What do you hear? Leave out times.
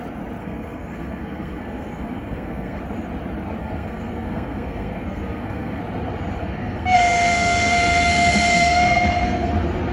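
An approaching freight train rumbling and growing louder.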